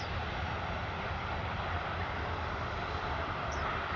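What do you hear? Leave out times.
Boeing 737's CFM56 turbofan engines running at taxi power.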